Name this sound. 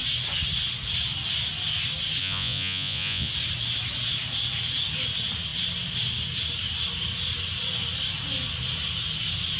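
insects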